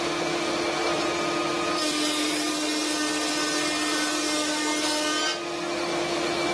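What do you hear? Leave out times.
Benchtop thickness planer (thicknesser) running with a steady hum.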